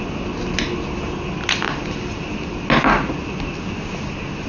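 A few light clicks and taps from small tools being handled and set down on a workbench mat, the loudest about three seconds in.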